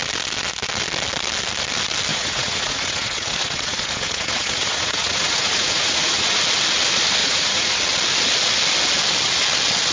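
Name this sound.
firecracker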